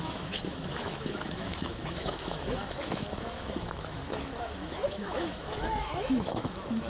Kids not listening to their tourguide
If there is 15 cm of snow on the ground, a snow ball battle is certainly more interesting than a guided tour through Berlin... it is so cold here! but its beautiful...